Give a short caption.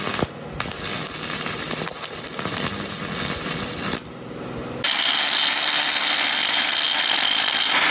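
Stick-welding arc crackling on steel plate in short runs with brief breaks.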